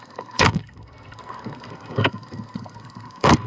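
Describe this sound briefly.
Water balloons dropped onto a camera sitting in water among other balloons.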